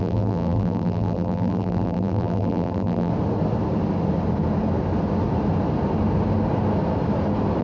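Steady low drone of a car driving along, heard from inside the cabin: engine and tyre noise holding even throughout.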